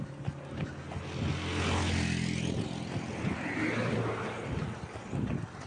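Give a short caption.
A motor vehicle passes close by on the road: a steady engine hum that builds and fades.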